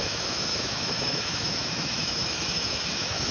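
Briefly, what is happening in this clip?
Aircraft turbine engine running steadily: a loud rushing noise with a high, constant whine over it.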